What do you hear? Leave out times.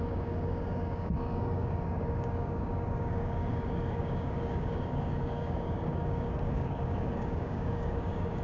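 A steady mechanical hum with a constant pitch and a low rumble under it, holding at one level throughout.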